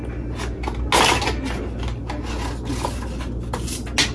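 Cardboard packaging being handled: a small box opened and its cardboard insert slid out, with rubbing and scraping. There is a louder scrape about a second in and a short, sharp sound near the end.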